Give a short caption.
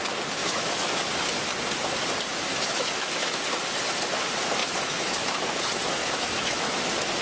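Heavy downpour of rain mixed with small hailstones pelting down: a steady, dense hiss full of fine ticks.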